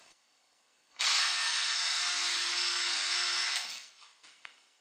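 Cordless drill running at a steady speed for about two and a half seconds, then winding down.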